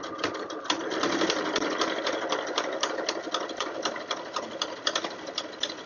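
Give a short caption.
Janome 2160 sewing machine stitching through fabric on its stitch 4, a straight stitch that goes back and forth several times.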